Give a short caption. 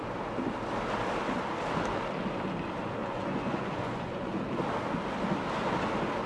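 Freight train of double-stack container cars rolling past a grade crossing, its wheels clattering steadily, heard from inside a car with heavy rain falling on it.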